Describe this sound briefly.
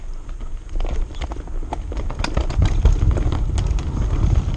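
Santa Cruz Nomad mountain bike riding down a dirt singletrack: tyres rolling over dirt while the chain and frame rattle with sharp clicks.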